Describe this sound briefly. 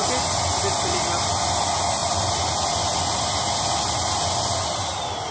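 Electric balloon pump running loud and steady, blowing air through its nozzle into the valve of an inflatable ball pit's ring.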